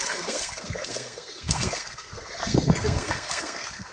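Floodwater sloshing and splashing around legs wading through it, in uneven surges with the loudest slosh near the end.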